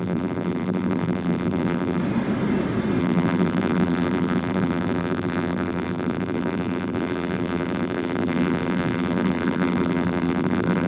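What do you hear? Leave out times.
Passenger train coaches rolling past close by: a steady rumble of wheels on rail.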